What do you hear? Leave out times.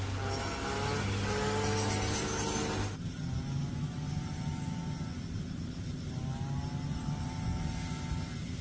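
Small petrol engine of a mini rice thresher running.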